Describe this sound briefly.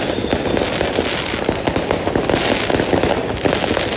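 Fireworks going off in a dense, rapid barrage of bangs and crackles.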